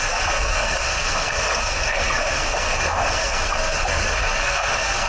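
Water rushing along the hull of a Laser 4000 sailing dinghy under way, a steady hiss with a few louder splashes of spray against the bow.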